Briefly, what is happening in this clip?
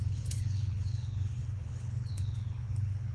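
Birds calling.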